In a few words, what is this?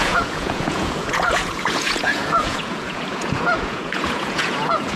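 waterfowl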